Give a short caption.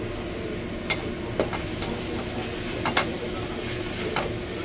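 Vegetables stir-frying in a wok: a steady sizzle, with a spatula clicking and scraping against the pan a few times.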